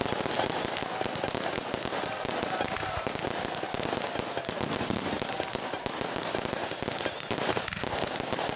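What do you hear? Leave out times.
Aerial firework shells from a professional display bursting in a rapid, unbroken stream of bangs and crackles.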